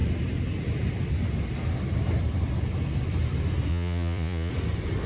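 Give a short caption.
A long freight train's wagons rolling past at steady speed: a continuous rumble of steel wheels on the rails, even in loudness.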